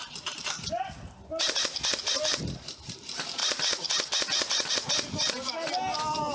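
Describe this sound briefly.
Airsoft rifles firing in rapid bursts, a fast run of sharp clicks, with players shouting over them.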